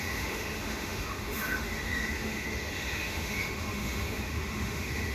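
Freight train cars (tank cars and autoracks) rolling past close by: a steady rumble of steel wheels on rails, with a few brief high wheel squeals.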